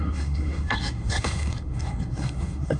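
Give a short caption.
Scattered knocks and short scrapes of concrete pavers being shifted on their sand bed and butted against a scrap-wood spacer, over a steady low hum.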